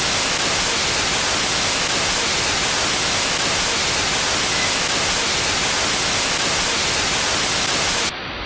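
Steady hiss of static, even across the whole range, that cuts off abruptly about seven and a half seconds in, leaving quieter room sound with a couple of soft low thumps.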